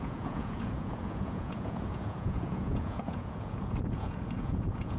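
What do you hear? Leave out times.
Wind buffeting the microphone of a handlebar-mounted GoPro as a bicycle rolls along, a steady low rumble with a few short knocks from the bike over the pavement.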